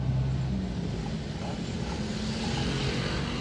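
Street traffic: a motor vehicle's engine running steadily close by, a low hum with no break.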